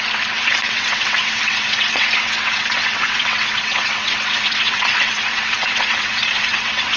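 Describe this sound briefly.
Sliced raw potatoes sizzling and crackling in hot vegetable oil in a cast-iron skillet as they are laid in.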